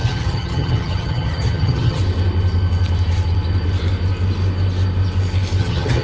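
Diesel locomotive engine running steadily: a deep, rapidly pulsing drone with a faint thin whine over it.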